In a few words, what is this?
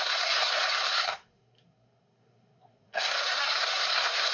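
serger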